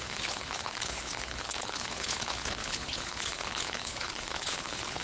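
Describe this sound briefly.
Rain falling on an umbrella held just over the phone: a steady hiss of rain with many sharp ticks of single drops hitting the canopy.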